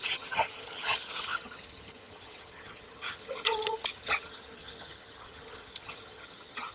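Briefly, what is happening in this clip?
A Staffordshire bull terrier lunging and snapping at the jet of water from a garden hose, with irregular bursts of splashing and breath noise.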